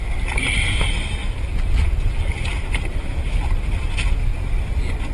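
Steady low rumble of wind and water around a small fishing boat at sea. A few short splashes and knocks come as a hooked fish is pulled from the water and lifted aboard on the line.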